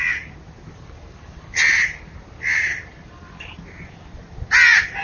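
Crows cawing faintly, a handful of short scattered caws.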